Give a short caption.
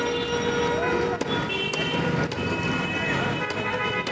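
Busy street-market noise: constant chatter of voices and vehicle horns honking again and again. A couple of sharp knocks stand out, from a wooden stick beating a cleaver through a large fish.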